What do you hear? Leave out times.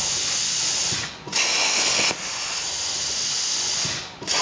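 CNC plasma cutting torch cycling on steel plate.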